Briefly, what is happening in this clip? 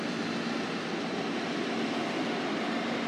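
JR East E129 series electric train running into the platform and braking: the rumble of wheels on rail builds.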